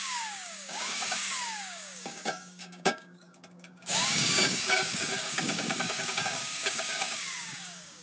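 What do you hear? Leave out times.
Corded electric drill working on the metal spider of a washing machine drum: two short bursts, each trailing off in a falling whine as the motor coasts down, a pause with a couple of clicks.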